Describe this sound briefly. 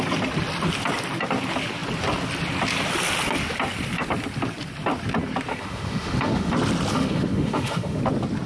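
Small boat at sea: a steady low drone with water splashing against the hull and wind buffeting the microphone.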